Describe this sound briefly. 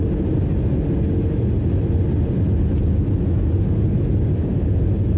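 Steady cabin noise of a jet airliner on approach, heard from a window seat beside the engine: an even low rumble of jet engine and airflow, with a faint steady hum that fades in and out.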